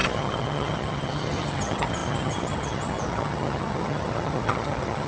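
Open-air ambience: a steady hiss of wind and background noise. A small bird chirps a quick run of short high notes for about a second and a half near the middle, and there are a few faint ticks.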